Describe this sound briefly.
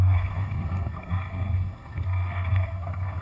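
Water rushing and splashing along the hull of a Lightning-class sailing dinghy under way, with wind buffeting the microphone as a steady low rumble.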